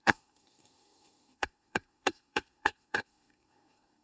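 Hatchet chopping into a wooden stick held upright on a chopping stump. There is one sharp strike just after the start, the loudest, then a run of six quick chops at about three a second near the end.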